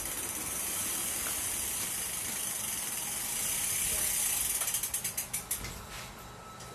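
Bicycle freewheel ticking as the bike is wheeled along: a fast, continuous clicking that slows into separate ticks about four and a half seconds in, then fades.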